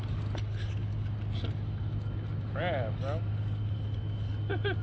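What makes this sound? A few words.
engine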